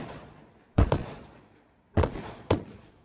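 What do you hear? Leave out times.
Consumer aerial fireworks firing in rapid succession.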